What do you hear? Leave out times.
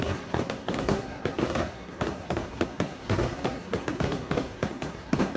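Aerial firework shells bursting in a dense, continuous barrage.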